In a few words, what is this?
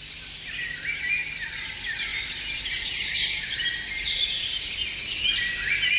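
songbirds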